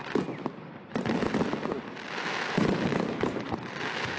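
Fireworks going off: a run of sharp bangs from aerial shells bursting overhead, with crackling between the bangs.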